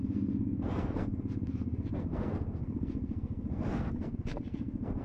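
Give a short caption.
Motorcycle engine running steadily while riding over a rough, stony road.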